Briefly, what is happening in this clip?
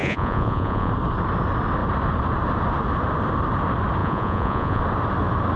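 A steady, loud rushing of wind and road noise from a moving motorcycle, with no clear engine note.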